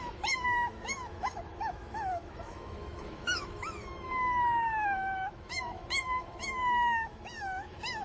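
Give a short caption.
A puppy crying for its mother: long, high whines that fall in pitch, mixed with many short yelping whimpers.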